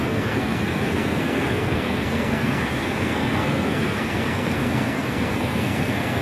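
Steady road traffic noise, an even continuous hum with no single event standing out.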